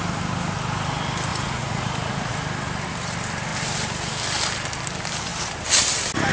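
A low, steady hum, with a brief rustling noise about five and a half seconds in.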